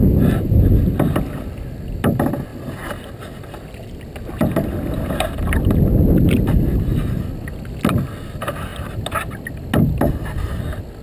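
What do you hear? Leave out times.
Kayak paddling: the blades dipping and splashing in the water, with about eight sharp knocks or splashes spread through the strokes and a couple of low rumbling spells early on.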